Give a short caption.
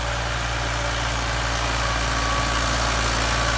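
Ford 4610 tractor's three-cylinder diesel engine running steadily under load while pulling a rotavator through soil.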